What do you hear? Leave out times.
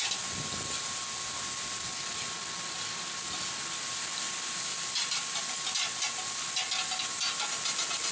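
Beef burger patties and sliced onions sizzling on the hot steel of a Blackstone flat-top griddle, with metal spatulas scraping and clicking on the steel.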